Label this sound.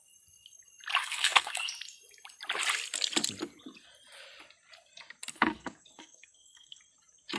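water splash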